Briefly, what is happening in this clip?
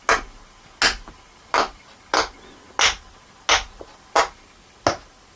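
Silicone pop-it fidget toy, its bubbles pressed in one at a time by a finger.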